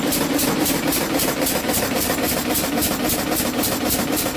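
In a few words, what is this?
engine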